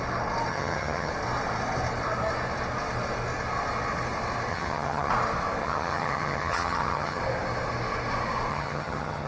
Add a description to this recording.
Near the amusement park called Walibi, you can hear the children playing loudly.